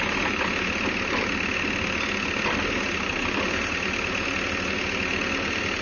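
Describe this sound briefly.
Backhoe loader's diesel engine running steadily as the backhoe digs in sandy soil, with a few light knocks from the arm and bucket.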